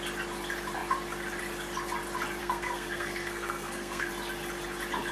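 Aquarium filter running: water trickling in small irregular drips over a steady hum.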